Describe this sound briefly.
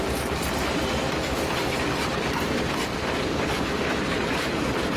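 Passenger train coaches rolling past at speed, their wheels clicking over the rail joints in a steady clickety-clack.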